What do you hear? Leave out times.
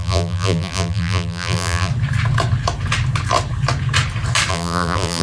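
Raccoons eating from a small plastic dish, chewing and crunching with many quick irregular clicks. A steady low hum runs underneath.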